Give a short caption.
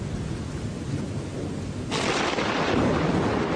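Heavy rain pouring down in a thunderstorm.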